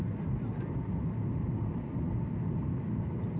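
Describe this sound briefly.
Steady cabin roar of a Boeing 737-900 in flight on approach: engine and airflow noise heard from inside the cabin, deep and unbroken, with a faint steady tone above it.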